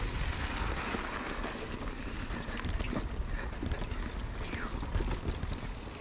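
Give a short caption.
Mountain bike being ridden over a rocky dirt trail: tyres on dirt and rock and the bike rattling, with irregular clicks and knocks.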